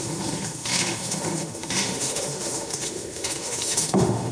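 Water from a salon basin's handheld shower head spraying steadily onto wet hair and into the basin, rinsing out a hair-lightening neutralizer. A single sharp knock about four seconds in.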